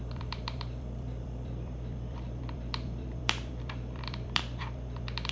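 Scattered small clicks and taps from a mini hot glue gun being squeezed and a dried twig stem being handled while hot glue goes on it, with two sharper clicks about three and a half and four and a half seconds in, over a low steady hum.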